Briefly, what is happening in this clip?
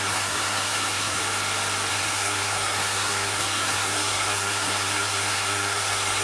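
Schaublin 102 watchmaker's lathe running steadily while the outside diameter of a brass wheel blank is turned to size: a steady motor hum with a thin high whine over a hiss.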